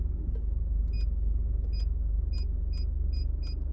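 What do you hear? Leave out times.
Gate-entry keypad beeping as its code keys are pressed: eight short beeps at an uneven pace.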